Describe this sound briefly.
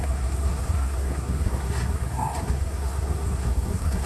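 Steady low rumble of an EMD GT36HCW diesel locomotive's two-stroke V16 engine and running gear, heard from inside the cab while the train is under way.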